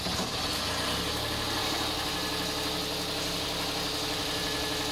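JLG 460SJ telescopic boom lift's diesel engine, just started, idling steadily.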